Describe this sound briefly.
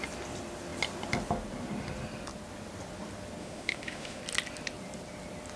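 Soup being ladled from an enamel pot into a porcelain soup plate: faint wet splashing and pouring.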